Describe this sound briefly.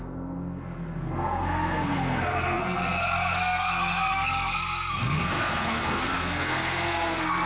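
BMW 1 Series M Coupé drifting.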